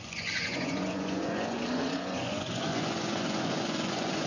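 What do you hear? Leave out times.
Drag cars launching hard off the starting line, their engines revving up and pulling through several gear changes, each shift dropping the pitch before it climbs again.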